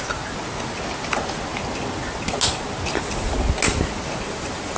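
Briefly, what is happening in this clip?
Scattered sharp clicks from a Jakar Trio three-hole pencil sharpener being handled and eased apart, its cap and shavings container knocking together.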